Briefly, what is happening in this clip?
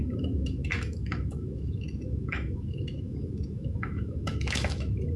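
Serrated knife scraping and shaving soaked chalk, with wet crumbling, scattered sharp clicks and drips falling into a basin of water, over a steady low hum.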